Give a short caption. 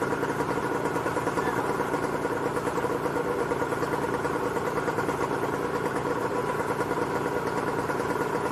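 Homebuilt hovercraft's engine running steadily at idle.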